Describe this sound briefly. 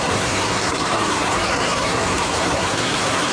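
Aquarium water trickling and splashing steadily, with small drips and a faint low hum underneath.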